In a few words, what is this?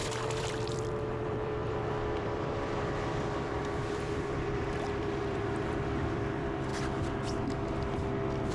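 outboard motor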